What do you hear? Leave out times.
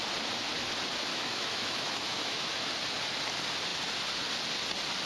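Rain-swollen mountain stream rushing, a steady, even hiss of water with no break.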